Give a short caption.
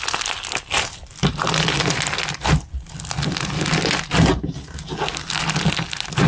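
Bead-filled crunchy slime squeezed and kneaded by hand, crackling and popping densely in waves with short pauses between squeezes.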